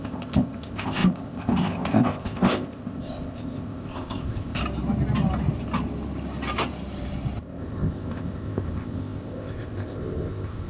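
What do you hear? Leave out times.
Tracked hydraulic excavator's diesel engine running steadily while it digs silt out of a concrete canal, with occasional sharp knocks. People talk over the engine noise throughout.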